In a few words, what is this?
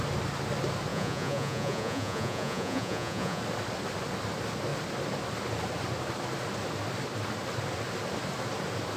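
stream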